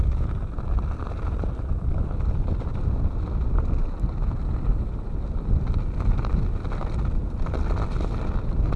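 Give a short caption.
Mountain bike riding over a snowy, rutted track, with the bike rattling over bumps, under steady wind rumble on the microphone.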